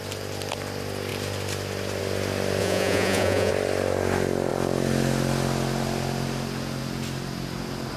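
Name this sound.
vehicle engine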